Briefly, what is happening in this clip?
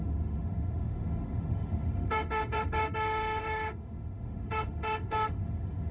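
A Volvo multi-axle coach's horn sounds in short toots over the engine and road noise in the driver's cab.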